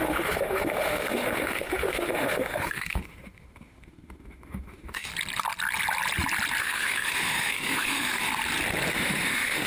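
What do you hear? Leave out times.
Water rushing and splashing around a camera held at the waterline under a moving sailboat's hull.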